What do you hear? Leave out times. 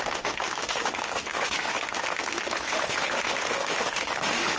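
A crowd applauding.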